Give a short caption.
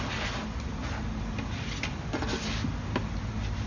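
Spatula scraping and tapping on an electric grill's nonstick plate as slices of French toast are lifted off and set on a plate: scattered light clicks and taps with two short scrapes.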